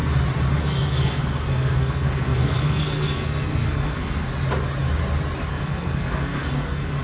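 A steady low hum, with one faint click a little under five seconds in.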